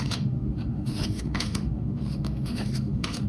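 Cardboard trading cards flipped through by hand, each card slid off a stack with a short, sharp swish, about a dozen at an irregular pace.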